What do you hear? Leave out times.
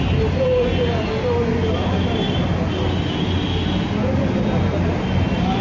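Steady rumble of a busy street with indistinct voices in the background.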